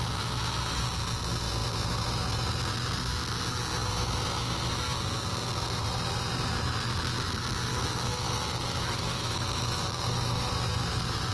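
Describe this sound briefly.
Steady electrical hum with an even hiss underneath.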